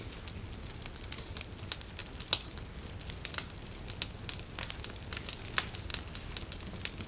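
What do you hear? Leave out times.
Wood fire crackling: irregular pops and snaps of burning firewood over a steady low rumble.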